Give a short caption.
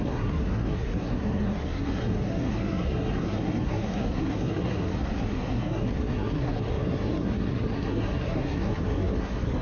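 Wind buffeting the camera's microphone and tyre noise while riding a Talaria Sting R electric dirt bike at speed, a steady roar with a faint high whine from the electric motor.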